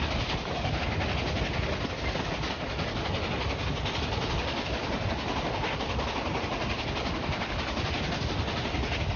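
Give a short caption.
Steam-hauled passenger train running steadily, a continuous loud rumble and clatter of its wheels on the rails.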